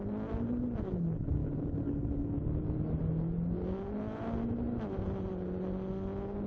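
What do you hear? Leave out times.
Rally car engine heard from inside the cabin at full stage pace, its pitch climbing under acceleration and dropping sharply at each gear change or lift, over and over.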